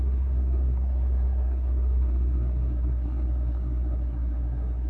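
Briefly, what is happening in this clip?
Kymco Quannon 125 motorcycle engine heard from the rider's helmet, running at a steady speed.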